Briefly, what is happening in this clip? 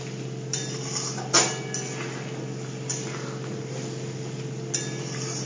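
Metal spatula stirring a thick potato curry in a metal kadai, knocking and scraping against the pan in a handful of sharp clinks.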